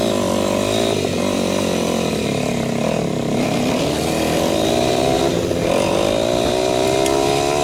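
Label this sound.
dirt bike engine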